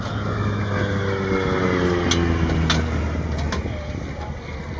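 A running engine: a steady low hum, joined over the middle stretch by a pitched tone that slowly falls, with a few sharp clicks.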